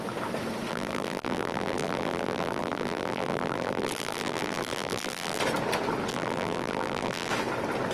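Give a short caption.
A pot of tuna collar in soy-based broth simmering steadily over a gas flame.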